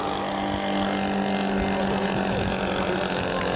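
Engine and propeller of a Thunder Tiger radio-controlled model warplane in flight overhead, giving a steady drone at an even pitch.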